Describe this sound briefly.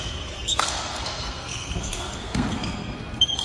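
Badminton doubles rally: several sharp racket hits on the shuttlecock and short high squeaks of sneakers on the court floor, over the echoing din of play on neighbouring courts in a large hall.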